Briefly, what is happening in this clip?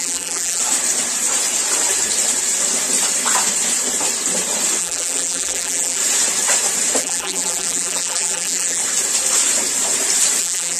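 Tap water running steadily, with a steady hiss, as a bucket fills, while the floor is scrubbed by hand.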